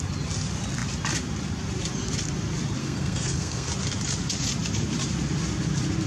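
A steady low outdoor rumble, like wind on the microphone or distant traffic, with scattered faint ticks and rustles and one sharper click about four and a half seconds in.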